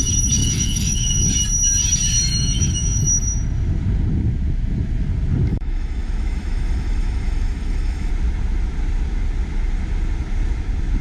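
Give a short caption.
Diesel train on non-electrified track.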